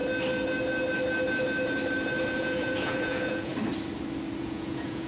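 MTR South Island Line S-Train door-closing warning: a rapid beeping tone for about three and a half seconds, then the train doors and platform screen doors shut with a knock, over the steady hum of the train.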